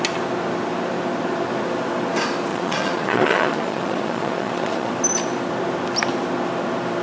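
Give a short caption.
A steady hum with a few light clicks.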